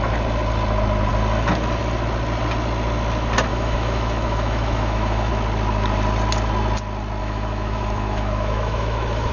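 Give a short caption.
Diesel engine of a JCB 3DX backhoe loader running steadily while its backhoe arm digs soil.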